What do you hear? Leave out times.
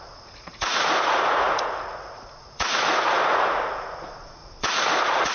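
Iver Johnson .22 LR automatic pocket pistol firing.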